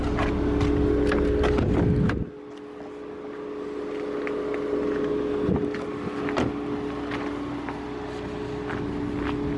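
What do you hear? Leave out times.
A steady mechanical hum throughout.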